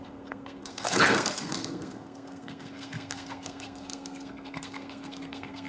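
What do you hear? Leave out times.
A Shih Tzu and a Maltese playing on a hardwood floor: claws clicking and scuffling, with panting.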